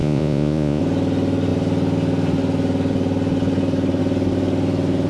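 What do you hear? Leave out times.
Truck's engine running steadily under the open hood, kept running to break in its new camshaft.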